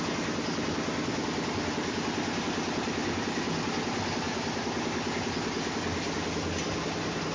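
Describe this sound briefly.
Clay brick-making machine running steadily under its engine drive, a continuous machine drone with a fast, even pulse.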